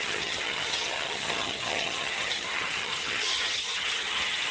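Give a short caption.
Garden hose pistol nozzle spraying a steady jet of water into a long feeding trough, rinsing it out: a continuous, even hiss.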